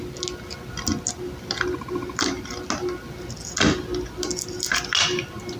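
Scattered light clicks and taps of hard plastic as fingers rummage inside a Blume doll's plastic pot, with a few sharper clicks about four and five seconds in.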